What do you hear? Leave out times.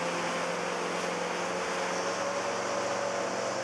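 Jet boat under way on a river.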